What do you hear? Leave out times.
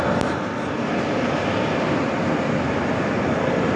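Steady drone of running factory machinery, an even noise with a faint hum.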